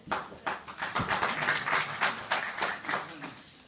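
Applause from a small audience in a room: a run of hand claps starting just after the beginning and dying away near the end, with some voices underneath.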